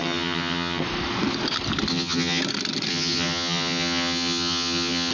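Garbage disposal motor running with a steady hum, grinding a chunk of raw pumpkin: about a second in comes a run of sharp knocks for about a second as the chunk is chewed, then the hum settles again. The chunk is too big for the disposal to grind well.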